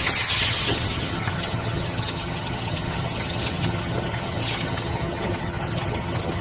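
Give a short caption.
Lamb kofta sizzling in hot oil in a frying pan.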